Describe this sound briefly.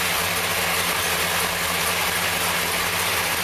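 434 cubic-inch small-block Chevrolet V8 racing engine running on an engine dynamometer, holding a steady, unchanging speed throughout.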